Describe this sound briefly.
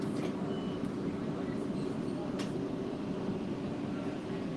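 Cabin sound of a 2009 Orion VII NG diesel-electric hybrid city bus under way: a steady drive hum and road noise with a pitched whine from the hybrid drive.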